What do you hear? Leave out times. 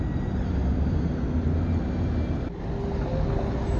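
Road traffic with a trolleybus driving past and pulling away.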